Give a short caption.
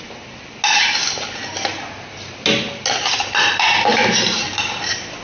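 A steel spoon clinking and scraping against a small stainless steel container as powdered biscuit is spooned out, in a series of sharp, separate clinks with quiet gaps between them.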